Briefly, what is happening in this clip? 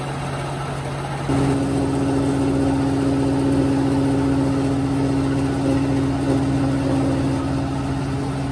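Fiber-opening machine with its conveyor feed running with a steady low hum.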